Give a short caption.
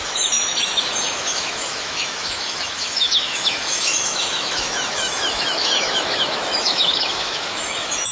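Wind chimes tinkling steadily.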